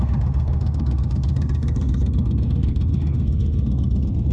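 Motorcycle engine running steadily nearby, a loud, even low-pitched sound with a fine regular pulse.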